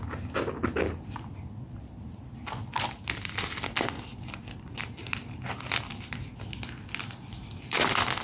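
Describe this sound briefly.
Packaging being handled and crinkled.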